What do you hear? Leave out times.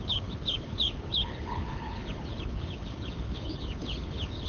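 A group of ducklings peeping continuously.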